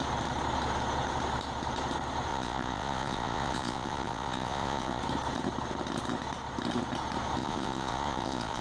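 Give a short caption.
Steady drone of a fire engine running at a working house fire, with dense crackling from the burning structure throughout.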